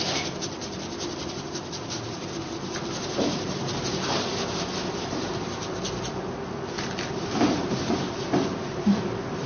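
Stencil brush working paint through a stencil onto a painted wooden panel: soft, repeated scratching and dabbing strokes, with a few light knocks about seven and a half and eight and a half seconds in, over a faint steady hum.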